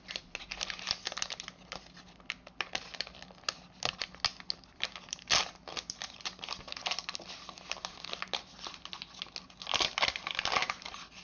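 Foil card pack crinkling and tearing as it is opened by hand, with louder rips about five and a half seconds in and again around nine and a half to ten and a half seconds in.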